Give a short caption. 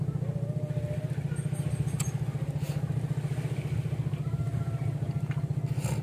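A small engine running steadily at an even speed, with a low, rapid chugging that neither rises nor falls in pitch.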